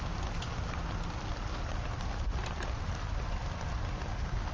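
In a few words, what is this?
rain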